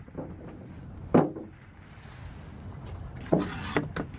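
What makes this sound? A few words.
rifle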